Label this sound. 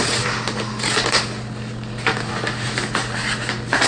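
handling noise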